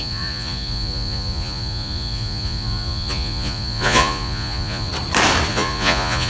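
Badminton rally: a few sharp racket strikes on a shuttlecock in the second half, the loudest about five seconds in, with players' footsteps on concrete. A steady high-pitched whine and a low hum run underneath.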